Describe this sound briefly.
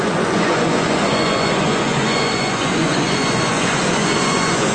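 Radio-controlled model tractors, among them a Claas Xerion with a front blade, running on a dusty dirt track: a loud, steady, dense noise.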